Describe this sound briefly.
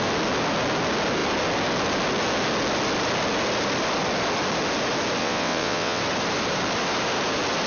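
Loud, steady rushing noise of wind and surf on a beach, with no breaks or separate sounds.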